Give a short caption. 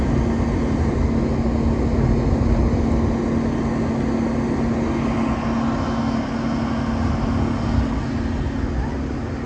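Fire apparatus engines and pumps running with a steady drone, under a dense rushing noise.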